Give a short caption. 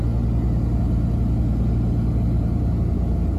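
Douglas DC-3's radial piston engines and propellers droning steadily in cruise, heard from inside the cabin, the low drone slowly swelling and fading.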